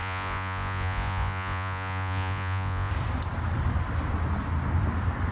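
Piston engine of a Yo-Yo ultralight helicopter running steadily at low speed, with no rise or fall in pitch.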